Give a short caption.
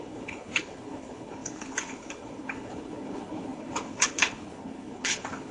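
Scattered light clicks and taps of plastic parts being handled while a ring light and tripod stand are put together, over a faint steady hum.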